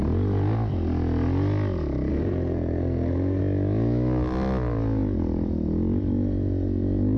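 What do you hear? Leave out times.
KTM 450 EXC-R single-cylinder four-stroke dirt bike engine ridden under load, its pitch rising and falling repeatedly with throttle and gear changes.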